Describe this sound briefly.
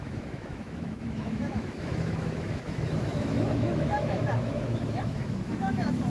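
Busy city street ambience: a steady rumble of road traffic, with people talking as they walk by.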